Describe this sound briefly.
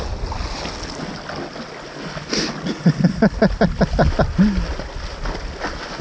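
Wind buffeting a helmet-camera microphone as a low rumble.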